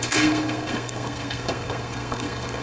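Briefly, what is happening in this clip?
Close handling sounds of thin cork, coated with contact cement, being pressed and wrapped around a brass saxophone palm key: faint ticks and rustles.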